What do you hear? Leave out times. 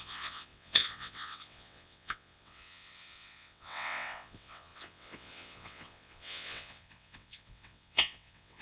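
Knife and fork scraping and clinking on a plate as a slice of meat is cut.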